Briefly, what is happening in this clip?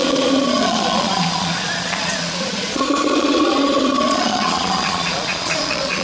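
Recorded dinosaur calls played from a dinosaur park's loudspeakers.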